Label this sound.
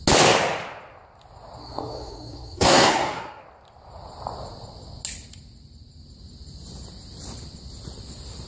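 revolver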